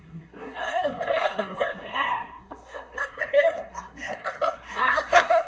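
Two women laughing hard, the laughter breaking out about a second in and continuing loudly.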